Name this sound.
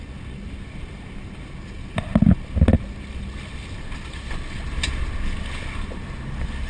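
sailboat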